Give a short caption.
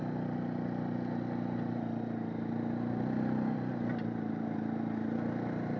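2009 Honda 500 ATV's single-cylinder engine running under throttle.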